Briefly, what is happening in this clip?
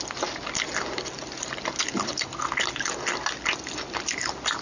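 Close-miked biting and chewing of a fried cheese ball, with many short, sharp crackles of its crust throughout.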